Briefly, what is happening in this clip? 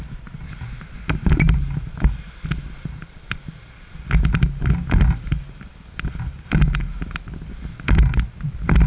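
Paraglider wing's nylon canopy fabric rustling and crinkling as it is handled and gathered on the ground, in irregular bursts with low bumps and rumbles.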